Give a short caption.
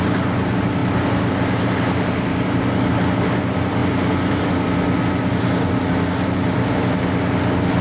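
Cruise boat's engines running with a steady low drone, along with the rush of water and wind on the microphone.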